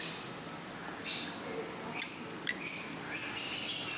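Bird chirping in short, high-pitched calls that come thicker in the second half, with a few sharp clicks.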